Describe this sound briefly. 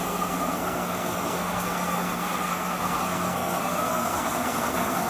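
Three-phase electric hammer mill with cyclone and 260C pellet mill running together, grinding alfalfa and pressing it into pellets: a loud, steady machine drone with a low hum and whining tones.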